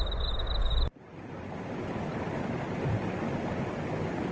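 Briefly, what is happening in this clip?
Low rumble of a car driving, with a steady high trill of insects.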